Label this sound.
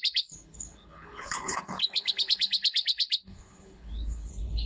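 prinia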